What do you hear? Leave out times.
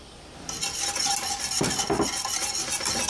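Wire whisk beating hot milk in a stainless steel saucepan, its wires rapidly scraping and clicking against the pot as flour and sugar are dissolved into the milk for a roux.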